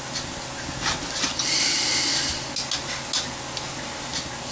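A few faint, sharp computer mouse clicks over a low steady hum, with a soft breath near the microphone about two seconds in.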